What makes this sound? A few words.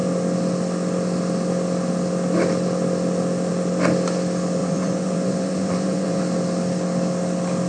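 computer mouse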